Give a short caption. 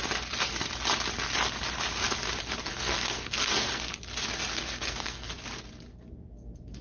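Thin clear plastic wrap crinkling and crackling as it is peeled off and pulled away from a padded cloth foot bootie. The crinkling is dense and busy.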